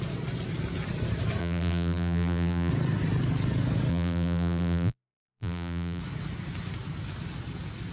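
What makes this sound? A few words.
engine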